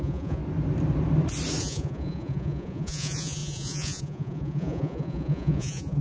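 Compressed-air paint spray gun hissing in several short passes, laying clear 1K plastic primer (adhesion promoter) onto a plastic bumper part, over a steady low hum.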